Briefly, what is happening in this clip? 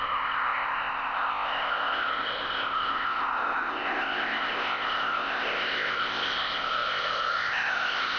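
Lockheed Martin F-22 Raptor on landing approach.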